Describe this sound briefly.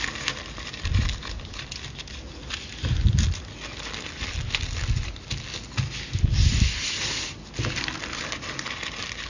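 Thin tissue paper crinkling and rustling as gloved hands fold it into a packet, with scattered low knocks of hands on the cutting mat.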